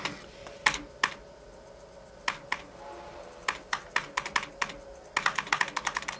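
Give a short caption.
Typing on a compact Macintosh computer's keyboard.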